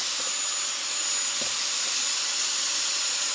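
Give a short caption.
Corded angle grinder running and cutting through an air-conditioner radiator coil.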